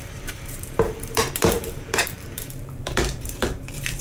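Sharp clicks and taps of small plastic items, six or so spread unevenly: diamond painting drills and their plastic storage containers being handled on a table.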